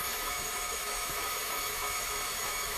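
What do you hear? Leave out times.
Rotary floor buffer running steadily with a constant motor whine, driving a 100-grit sanding screen over a cured epoxy floor to scuff it and knock off burrs before the top coat.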